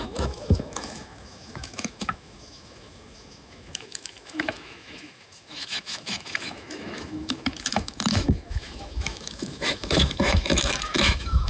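Knife cutting apart a raw whole duck on a wooden cutting board: irregular clicks, snaps and tearing of skin and joints, with knocks of the blade on the board. There is a quiet stretch about two and a half seconds in, and the sharpest, densest knocks come about seven and a half to ten and a half seconds in.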